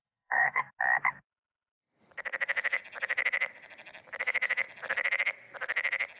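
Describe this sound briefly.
Frogs calling: three short croaks.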